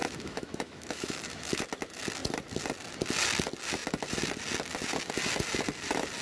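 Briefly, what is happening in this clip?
Fireworks finale.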